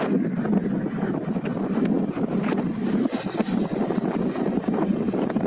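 Steady wind rush on the microphone of a moving motorcycle, with the engine running underneath.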